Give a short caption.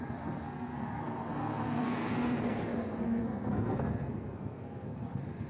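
Road traffic passing over a highway bridge.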